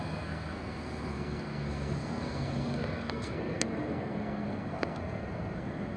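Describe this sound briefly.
Indian Thunderstroke 116 V-twin engine idling steadily, with a few sharp clicks over it.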